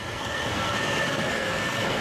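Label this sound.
freight train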